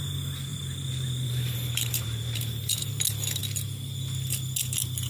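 Light metallic clinks and taps from gear being handled, a few at a time from about two seconds in, over a steady low hum and a thin, steady high whine.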